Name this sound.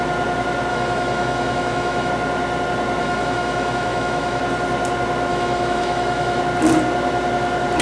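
table saw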